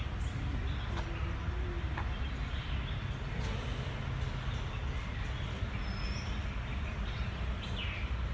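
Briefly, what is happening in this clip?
Outdoor ambience of many small birds giving short, scattered chirps and whistles over a steady low rumble.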